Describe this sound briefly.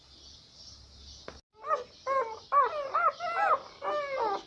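Newborn puppies crying.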